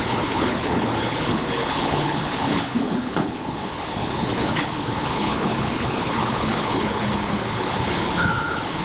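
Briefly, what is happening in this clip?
Heavy diesel machinery running steadily as a top-loader container handler lifts an empty shipping container.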